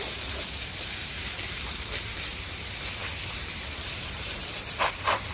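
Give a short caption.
Steady hiss of a water jet spraying over cut wood slabs on gravel.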